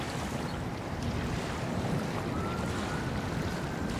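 Wind buffeting the microphone over a steady outdoor rumble at the waterside, with a faint thin whine that slowly rises in pitch starting about two and a half seconds in.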